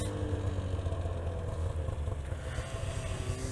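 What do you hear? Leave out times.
Arctic Cat snowmobile engine under way, heard from the sled itself.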